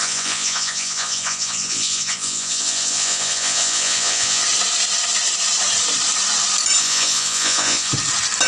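Cashew nuts frying in hot oil in an aluminium pot: a steady sizzle with dense crackling.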